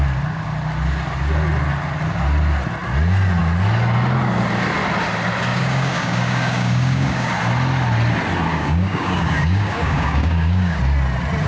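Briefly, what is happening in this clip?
Jeep Wrangler's 4.0-litre straight-six engine revving up and easing off again and again under load, working the vehicle through a muddy, wet ditch.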